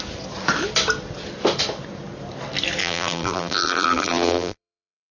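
A few clinks of glass and kitchen vessels, then water being poured from a glass bottle for about a second and a half. This is more water going in to thin the chutney paste for grinding. The sound cuts out abruptly about four and a half seconds in.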